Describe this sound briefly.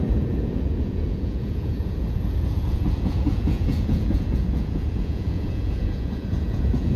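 Freight train cars rolling past: a steady rumble of steel wheels on rail with clickety-clack over the rail joints.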